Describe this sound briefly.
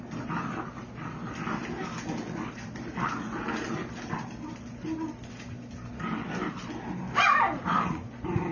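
Five-week-old Yorkshire terrier puppies and their mother tussling and vocalising: a run of small yips and whimpers.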